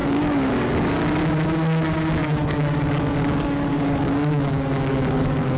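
Motor and propeller of an FPV radio-controlled model aircraft heard from its onboard camera: a loud, steady hum that wavers slightly in pitch, dipping a little about half a second in.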